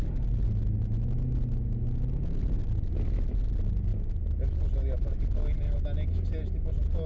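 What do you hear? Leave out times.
Subaru Forester 2.0XT's turbocharged 2.0-litre flat-four engine heard from inside the cabin while driving on a snowy road. Its note rises and falls with the throttle over a steady low rumble of road noise.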